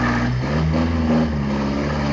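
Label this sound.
truck engine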